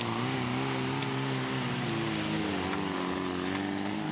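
4x4 SUV engine running hard at steady high revs, its pitch wavering slightly as it labours to pull through mud.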